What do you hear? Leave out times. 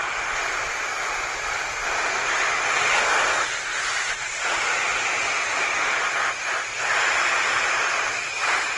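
Water spraying from a garden hose nozzle, a steady hiss and spatter of water hitting leaves.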